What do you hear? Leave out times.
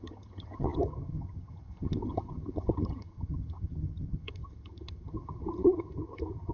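Muffled underwater sound picked up by a submerged action camera.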